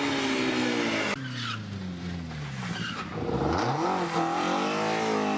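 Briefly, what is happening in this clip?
Rally car engines at full throttle on a tarmac stage, the pitch falling as the car brakes for a corner and climbing again through the gears.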